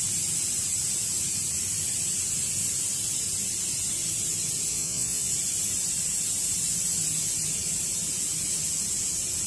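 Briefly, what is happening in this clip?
A steady high-pitched hiss at an even level, with a faint low hum beneath it.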